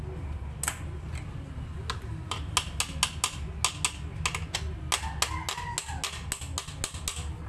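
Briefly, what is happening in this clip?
Irregular sharp clicks and light taps of small hard parts as a plastic piece is pushed and fitted into a foot pump's release valve.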